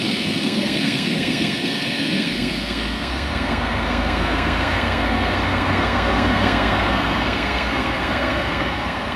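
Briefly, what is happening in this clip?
A propeller aircraft's engine droning overhead.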